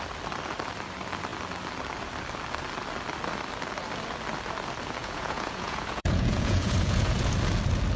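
Heavy rain pouring down, a steady hiss. About six seconds in it cuts suddenly to a louder downpour with a deep low rumble, rain on a car windscreen.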